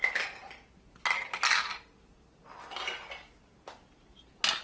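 Toy plastic cakes and cookies being set down on a ceramic plate, clattering and clinking against it in about five short clatters.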